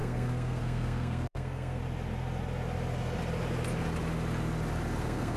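Small diesel engine of a miniature railway locomotive running steadily with a low drone, with a brief break about a second in.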